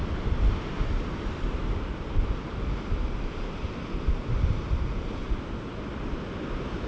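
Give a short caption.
Pacific Ocean surf breaking and churning over the rocky shore, a steady rushing wash, with gusts of wind buffeting the microphone.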